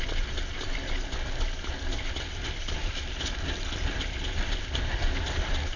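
Heavy wind rumble on the microphone of a camera riding on a trotting-race sulky, with the trotter's hoofbeats and the sulky rolling over the track faintly under it.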